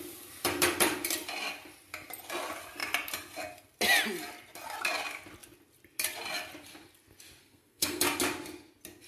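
A metal ladle stirring rice and dal with freshly added water in a pressure cooker: scrapes and clinks against the pot in bursts, with short pauses between them.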